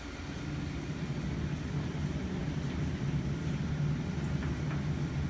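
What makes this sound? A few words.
kitchen equipment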